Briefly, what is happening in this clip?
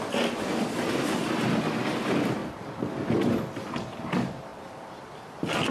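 Large plywood shipping-crate panels being handled: a series of scrapes and knocks as a panel is stood up and laid down on a stack of crate boards.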